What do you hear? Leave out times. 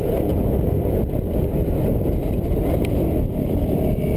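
Off-road racing engine heard from an onboard camera during a motocross race, revving up and down again and again as the rider accelerates and backs off through the track's corners and straights, with rough rushing noise underneath.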